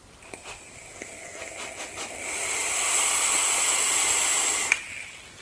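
A vape being drawn on: a few faint clicks, then a steady airy hiss of air pulled through the atomizer, with a thin whistle, lasting about two and a half seconds and ending in a sharp click about four and a half seconds in.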